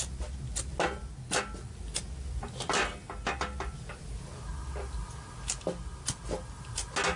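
Sharp, irregular clicks and knocks, about a dozen and bunched near the end, as a gas stove running on biogas is being lit and its burner is just catching, over a low steady hum.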